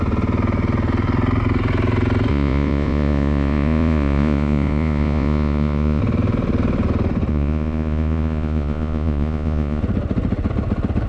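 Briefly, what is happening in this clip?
Honda CRF450R's single-cylinder four-stroke engine running at low revs as the bike rolls to a stop.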